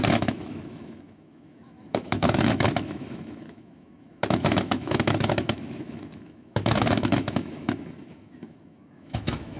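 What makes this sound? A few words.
fireworks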